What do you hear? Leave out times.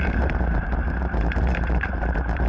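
Mountain bike rolling along a dirt and gravel trail: a steady rumble of tyres and riding noise with frequent small clicks and rattles over stones, briefly quieter a few times.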